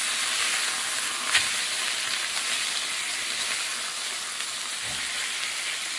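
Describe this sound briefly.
Slices of meat sizzling in oil in a hot non-stick frying pan.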